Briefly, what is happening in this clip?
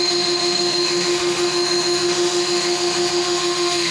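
DeWalt thickness planer running.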